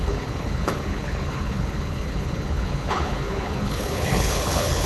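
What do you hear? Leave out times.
A screwdriver working the wheel arch liner screws.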